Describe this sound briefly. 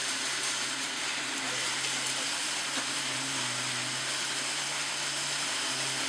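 Concrete poker vibrator running steadily while its head is worked through wet concrete among rebar: a continuous motor hum that swells and eases slightly as the poker is moved.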